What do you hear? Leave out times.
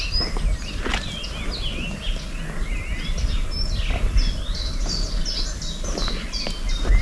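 Several small songbirds singing and chirping at once in a busy, continuous chorus, with occasional low thumps underneath.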